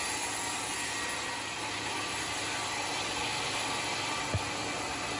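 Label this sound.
sawmill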